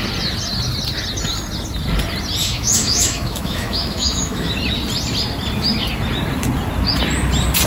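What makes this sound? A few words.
bird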